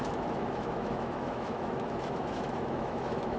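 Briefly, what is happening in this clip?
Steady road noise inside a vehicle's cabin at highway speed: a constant drone of engine and tyres, with wind rushing past the windscreen.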